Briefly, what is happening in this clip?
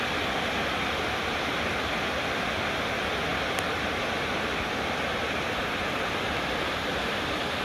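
Steady rush of falling and cascading water from a waterfall and a rocky stream.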